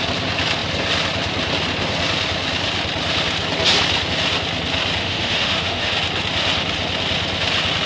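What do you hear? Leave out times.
Drum concrete mixer running steadily, its drum turning with a load of concrete.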